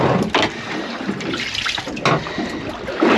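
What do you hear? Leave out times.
Water splashing and sloshing around a small boat.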